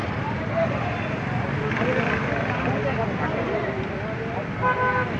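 Crowd of many people talking and calling out at once, a continuous chatter with no single clear voice. About four and a half seconds in, a vehicle horn gives one short steady honk.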